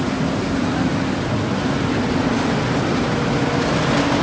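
Steady city street noise: a continuous rumble of traffic and engines.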